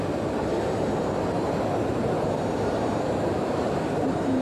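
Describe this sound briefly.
Electric hydraulic pump of an E & P Level C caravan levelling system running steadily as it retracts the hydraulic corner steadies.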